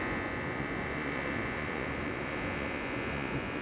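Steady electrical hum and buzz from a stopped train, with a thin high whine held constant over a low rumble.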